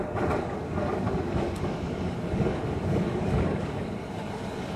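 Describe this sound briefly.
1928 Peter Witt streetcar running along steel rails, with a steady low rumble and irregular clicks and knocks from its wheels over the track.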